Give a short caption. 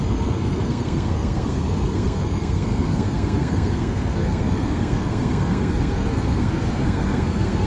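Water rushing over a wide river weir on the Garonne: a steady, even rush, heavy in the low end.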